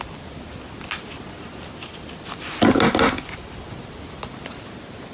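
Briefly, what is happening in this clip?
Handling of double-sided adhesive tape.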